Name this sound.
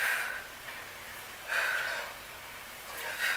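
breathing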